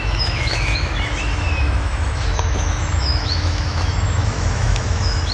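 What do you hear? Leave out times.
Songbirds singing, a scatter of short high chirps and quick downward whistles, over a steady low rumble.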